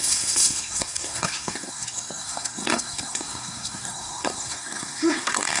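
Footsteps and scuffs on a woodland path: a sharp knock about every second and a half.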